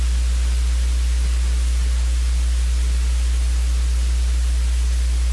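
Steady electrical mains hum with an even hiss over it, unchanging throughout, with no other sound.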